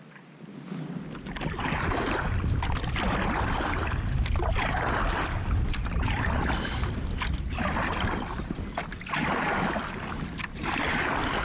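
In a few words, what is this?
kayak paddle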